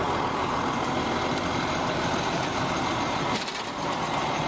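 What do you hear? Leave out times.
International 4400 truck's DT466 diesel engine idling: a steady, loud rumble under a crackly hiss.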